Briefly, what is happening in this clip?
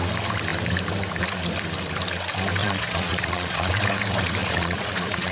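Steady running water like a flowing stream, an even rushing sound with no breaks, over a low steady hum.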